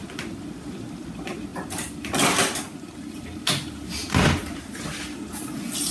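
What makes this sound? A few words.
water tap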